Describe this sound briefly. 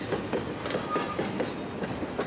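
Tank cars of a freight train rolling slowly past, their steel wheels clicking in an uneven rhythm over rail joints.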